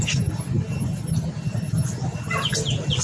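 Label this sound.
outdoor ambience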